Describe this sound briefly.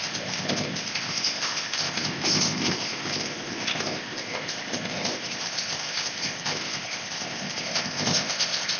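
A large K'nex ball machine running: plastic balls clattering and rattling along plastic tracks and elements, over the steady whir of its motor-driven lifts.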